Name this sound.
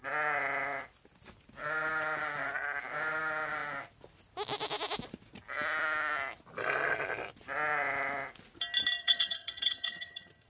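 sheep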